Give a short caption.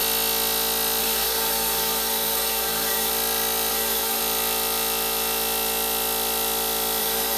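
Harbor Freight 20-gallon oil-lubricated reciprocating air compressor running steadily, its electric motor and piston pump making an even, loud drone of many steady tones over a hiss. Its crankcase holds Royal Purple compressor oil that has done 100 hours and is due for a change.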